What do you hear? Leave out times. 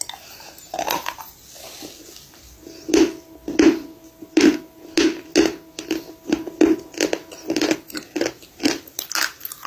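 A person biting and chewing dry edible clay (Turkestan clay tiles) close to the microphone.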